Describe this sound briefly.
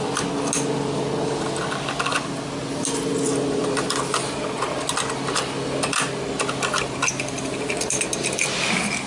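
Small plastic trash carts being handled by hand, tipped into the hopper of a diecast model garbage truck and set down on concrete: irregular light plastic clicks and taps.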